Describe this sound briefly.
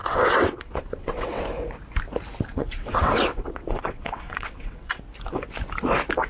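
Close-miked eating sounds of someone chewing soft durian flesh: steady small wet clicks and smacks of the mouth.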